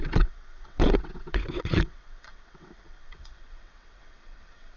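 Several loud knocks and bumps from a paddle being handled in an open canoe, bunched in the first two seconds with the loudest about a second in, then only faint water noise.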